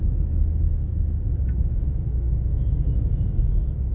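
Car interior noise on a highway: the engine and tyres make a steady low rumble heard from inside the cabin at cruising speed.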